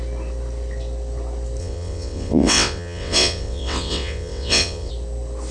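Cutlery clinking against plates at the table, a few sharp separate clinks between about two and a half and five seconds in, with a hum underneath.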